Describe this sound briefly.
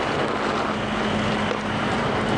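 Skateboard wheels rolling on wet asphalt, a steady rumble and hiss, with now and then a sharp clack of the board as tricks are popped and landed.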